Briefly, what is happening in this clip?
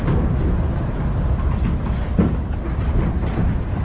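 Steady low rumble of vehicle noise.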